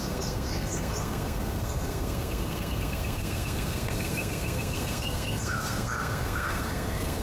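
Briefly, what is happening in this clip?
Outdoor ambience with birds calling over a steady low rumble.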